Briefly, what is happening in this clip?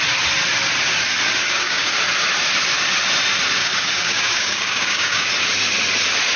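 Festool dust extractor and long-reach ceiling sander running together as popcorn texture is sanded off a ceiling: a steady loud hiss of suction airflow with a faint high whine.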